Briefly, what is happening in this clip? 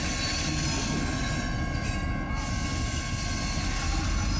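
CSX diesel locomotive hauling a tank car slowly around a curve, steel wheels squealing against the rail in long, steady high tones over the low rumble of the engine and rolling cars.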